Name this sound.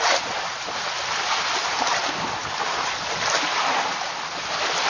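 sea waves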